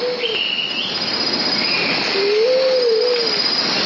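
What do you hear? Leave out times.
Tropical forest ambience.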